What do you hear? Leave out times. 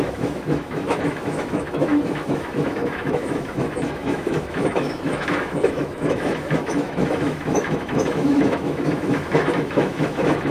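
Hocking Valley Scenic Railway no. 3, a 1920 steam locomotive, running along the track, heard close up at its front pilot.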